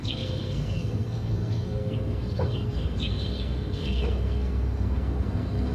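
Birds chirping in short, scattered calls over a low, steady rumble of street ambience.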